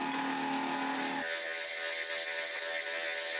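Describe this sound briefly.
Workshop power tools running one after another.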